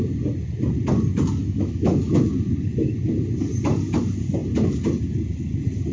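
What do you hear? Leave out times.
Passenger train coaches rolling past close by, a steady low rumble with repeated sharp clacks of the wheels on the rails.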